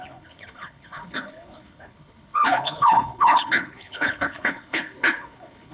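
Flock of chickens and turkeys calling, softly at first, then a run of loud, quick calls from about two and a half seconds in.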